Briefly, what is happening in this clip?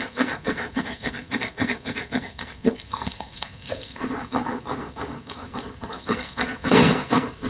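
German Shepherd panting fast and steadily, as a dog does after a hard workout.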